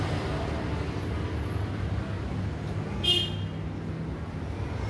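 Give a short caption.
Road traffic noise with a steady low rumble.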